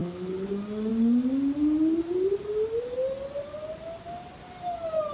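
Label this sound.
humming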